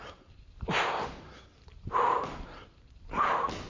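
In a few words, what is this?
breathing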